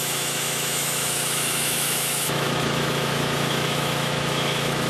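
Wet sandblaster, a 2,500 PSI pressure water blaster with sand fed in from a sand pot, spraying abrasive slurry onto steel: a steady hiss with a steady machine hum underneath. About halfway through the hiss changes tone and gets slightly louder.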